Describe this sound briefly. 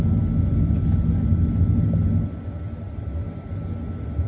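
Cabin rumble of a Boeing 737-900 taxiing, its CFM56 engines at taxi power and the wheels rolling on the taxiway.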